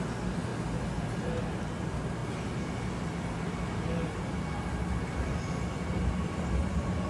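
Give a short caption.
Seoul Subway Line 9 electric train running into an underground platform behind the screen doors. A low rumble builds while an electric motor whine glides upward in pitch.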